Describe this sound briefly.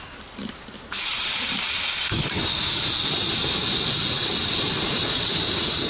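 Portable gas camping stove being lit.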